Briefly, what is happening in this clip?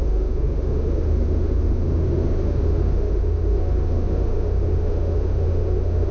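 Car driving along a paved road: a steady low rumble of engine and tyre noise.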